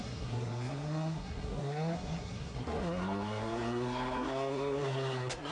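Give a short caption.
Sports car engine revved again and again.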